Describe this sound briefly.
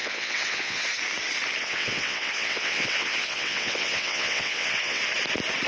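Heavy rain pouring down onto a flooded road, a dense, even hiss that holds steady throughout.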